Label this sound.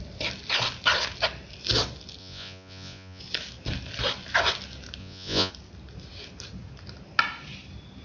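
spoon stirring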